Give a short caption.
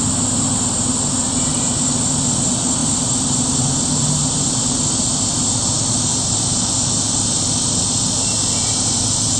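Steady chorus of insects, a constant high buzzing drone, over a low steady mechanical hum that holds several fixed pitches.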